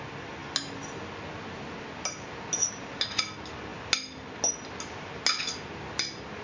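A metal utensil knocking and scraping against a glass bowl: a series of sharp, ringing clinks at an uneven pace as cooked spinach is scraped out into a glass baking dish.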